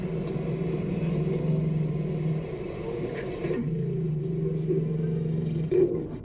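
Soundtrack of a lion documentary playing on a television: a low, steady rumble in two long stretches, with a brief louder sound just before it drops away near the end.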